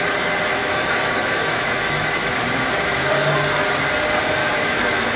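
Tuda metal lathe running, its chuck spinning steadily: the geared headstock gives a steady whine over the motor's mechanical hum.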